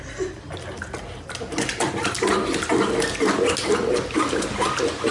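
A puppy with its front paws and face in its bowl, snuffling and slurping in it. The sound is quiet at first and turns into busy, irregular slurps and clicks from about one and a half seconds in.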